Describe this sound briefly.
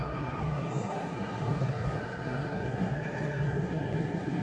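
Sotetsu 20000 series electric train pulling away from a platform.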